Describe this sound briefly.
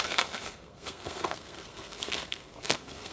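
Plastic bubble wrap crinkling and rustling as it is pulled apart and handled in a cardboard box, with many irregular sharp crackles.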